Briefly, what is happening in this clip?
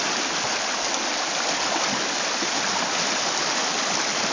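Shallow river rushing over a stony riffle, a steady hiss of white water.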